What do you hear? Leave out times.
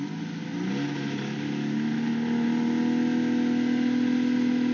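Jet boat engine speeding up as the boat gets under way.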